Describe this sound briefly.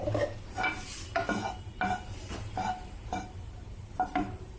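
Kitchen utensils knocking and scraping against a non-stick frying pan as a spoonful of ghee is pushed around in it: a dozen or so short, ringing clinks.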